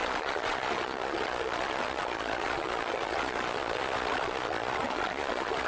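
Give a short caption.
Shallow stony river flowing steadily, with occasional splashes as a person wades and handles a cast net in the water.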